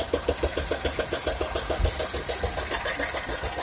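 Hong Kong double-decker tram running along its street tracks, heard from on board: a fast, even rattling pulse, about nine beats a second, over a low rumble.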